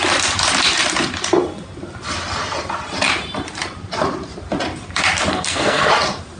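Cardboard pieces and a plastic packet being taken out of a craft kit box and handled on a table: irregular rustling, sliding and crinkling with a few light knocks.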